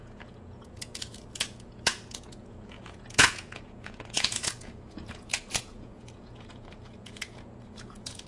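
Hand-held metal crab cracker crushing a king crab shell: a series of sharp cracks and crunches as the hard shell gives way, the loudest snap about three and a half seconds in and a quick cluster of cracks about a second later.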